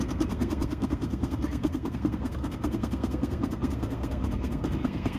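A coin scratching the coating off a scratch-off lottery ticket, in rapid, even strokes of about ten a second.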